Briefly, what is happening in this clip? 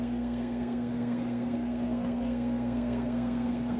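Steady electrical hum of store machinery: one constant low tone with a deeper hum beneath it, unchanging throughout, broken by a few sharp clicks and knocks.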